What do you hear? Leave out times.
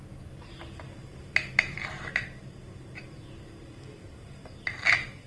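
Kitchen knife cutting through soft steamed dhokla, its blade clicking and scraping against the ceramic plate beneath in a string of short, sharp, irregular clicks, with a few paired clicks close together.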